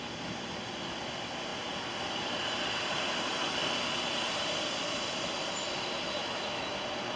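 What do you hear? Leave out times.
Diesel multiple-unit trains at a station platform.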